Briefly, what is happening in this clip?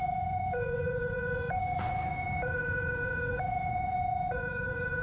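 Road traffic, mostly motorcycles, passing a railway level crossing.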